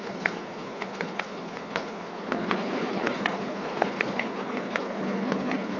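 Street noise beside wet, muddy traffic: a steady hiss that grows a little louder about two and a half seconds in, scattered with irregular sharp clicks.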